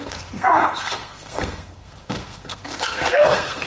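Two short, loud vocal cries from a grappler straining, one about half a second in and another about three seconds in, with a few sharp slaps and knocks of bodies on the foam mat in between.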